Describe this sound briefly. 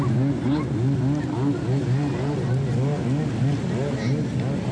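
Many people talking and calling out at once, with a jet ski engine running out on the water and small waves washing onto the shore.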